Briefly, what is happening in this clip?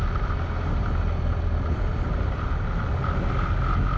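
Motorcycle engine running steadily under way, with wind noise on a bike-mounted action camera's microphone.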